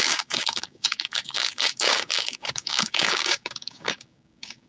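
A trading card pack's plastic wrapper crinkling and tearing as it is ripped open and the cards slid out: a rapid, irregular crackle that dies away about four seconds in.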